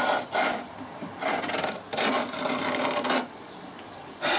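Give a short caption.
Handsaw cutting a spalted beech board.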